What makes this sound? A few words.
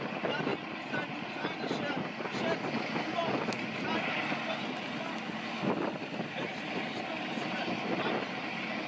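tank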